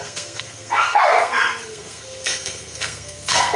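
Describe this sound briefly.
A puppy giving short barks and yips in its sleep, about eight in all.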